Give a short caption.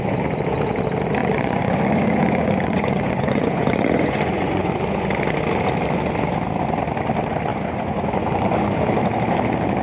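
Motorcycle engines, mostly large touring bikes, idling and pulling away one after another, each getting louder as it passes.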